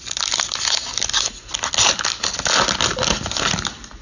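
Wrapper of a Topps Heritage baseball card pack being torn open by hand and crinkled, in a run of rough tearing bursts, loudest about two seconds and just under three seconds in.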